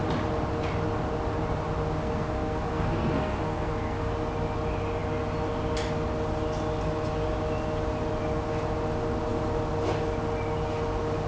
ICE station, Limburg an der Lahn, Deutschland - ambience, high speed train passing-by
Limburg Süd, ICE train station only for high speed ICE trains, two of them passing-by at 300km/h.
(Sony PCM D50)